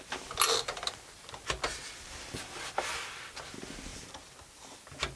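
The platen of a 1949 Smith-Corona Clipper portable typewriter being rolled by hand to bring up the typed page, its ratchet and carriage giving scattered, irregular clicks.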